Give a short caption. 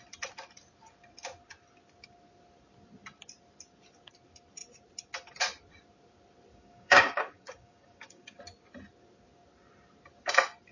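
Irregular small plastic clicks, taps and rattles as a toy railway coach is handled and screwed back together, with a few sharper knocks of the coach set down on the tabletop.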